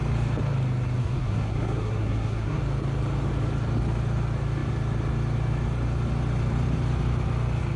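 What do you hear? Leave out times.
Off-road vehicle engine running at low, fairly steady revs on a dirt trail descent, with a constant low hum.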